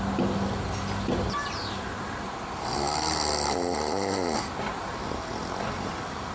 Aytré, France - sieste sous le figuier
boulevard de la mer
16 July